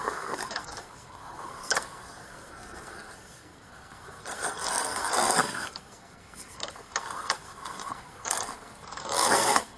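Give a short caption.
RC monster truck's motor and gears whining in repeated short bursts as it is throttled over dirt, with its tyres scraping through loose soil.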